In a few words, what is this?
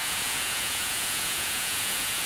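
steam locomotive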